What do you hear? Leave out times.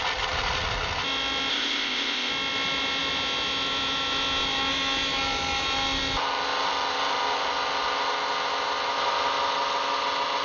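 Electric blender motor running with a steady whine.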